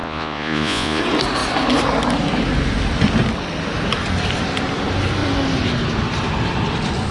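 Steady outdoor road-traffic noise with a low rumble, with faint voices and a few small clicks in the background.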